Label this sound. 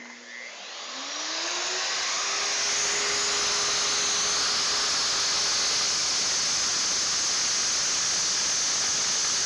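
router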